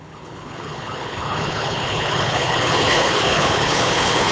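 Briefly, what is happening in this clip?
Trains passing at speed through a station, in several cut-together clips.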